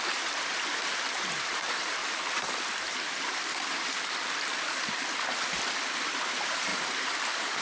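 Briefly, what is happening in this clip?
Creek water flowing steadily, a constant rushing wash.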